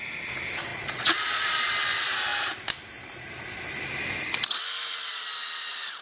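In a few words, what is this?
power tool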